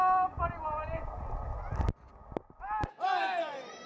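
Men's loud shouted calls, then a single sharp, loud knock about two seconds in, followed by two lighter knocks and more shouting.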